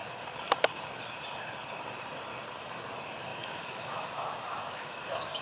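Steady outdoor background noise with faint bird calls. Two sharp clicks come about half a second in, and light, high chirps begin near the end.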